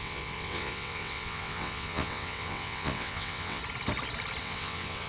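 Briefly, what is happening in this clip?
A small motor running steadily with a rapid, engine-like knocking rattle.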